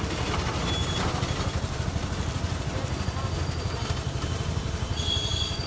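Small engine of an auto-rickshaw running on the move, a steady, fast-pulsing low rumble with road noise, heard from on board. A faint high tone sounds briefly near the end.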